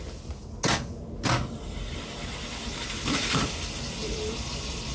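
Akai GX-210D reel-to-reel tape deck: two sharp mechanical clicks from its controls about a second in, then a faint steady whir as the reels spin in fast wind.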